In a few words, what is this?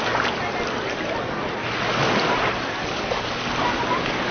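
waves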